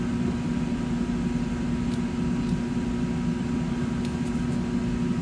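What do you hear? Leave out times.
Steady machine hum carrying a few level tones.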